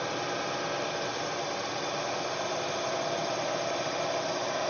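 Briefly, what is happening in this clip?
Bridgeport knee mill running steadily with its cutter taking a boring pass through the core plug hole in an aluminum LS3 engine block.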